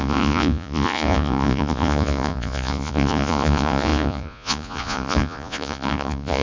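Close, irregular scraping and rustling, with a few sharp knocks, as the phone is handled and moved about under the truck.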